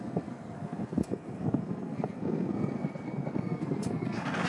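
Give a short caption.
Two EMD GP38-2 diesel locomotives, 16-cylinder two-stroke engines, rumbling as they move slowly past, with strong wind buffeting the microphone.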